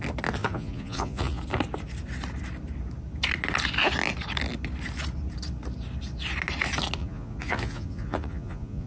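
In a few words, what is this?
paper pages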